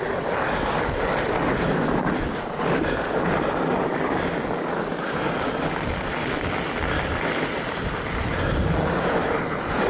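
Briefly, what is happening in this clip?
Fat bike being ridden on a winter trail: a steady rushing noise of tyres and moving air, with scattered knocks and rattles, swelling louder a few times.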